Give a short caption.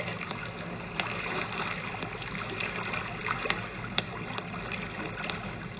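Wood campfire crackling.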